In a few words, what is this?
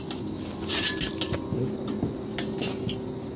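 machinery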